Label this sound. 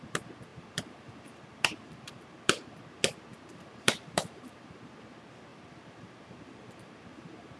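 stir stick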